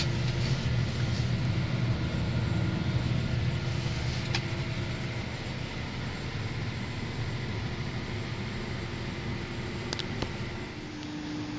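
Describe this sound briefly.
Versatile 550 four-wheel-drive tractor's diesel engine running, first as a steady hum heard inside the cab with a few sharp clicks.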